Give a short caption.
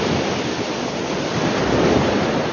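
Wind rushing over the microphone of a camera moving along at riding speed.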